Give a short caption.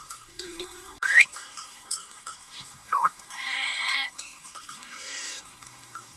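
Flock of sheep bleating.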